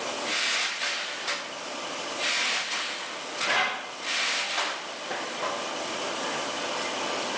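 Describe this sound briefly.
Green-sand moulding machine at work over steady foundry machinery noise. There are two spells of a buzzing pneumatic machine run.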